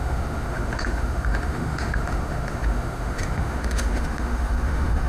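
Computer keyboard keystrokes: a few scattered, separate clicks as a word is typed, over a faint low hum.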